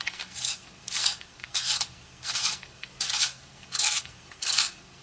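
Holbein T'Gaal adjustable hand pencil sharpener shaving a wooden pencil, its blade scraping wood with each turn: about eight rasping strokes, evenly spaced roughly 0.7 seconds apart.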